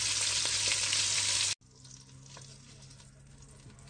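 Marinated pork ribs sizzling loudly in hot olive oil in a pot while being seared at high heat. The sizzle cuts off abruptly about one and a half seconds in, leaving only faint crackling from the oil as the ribs are lifted out.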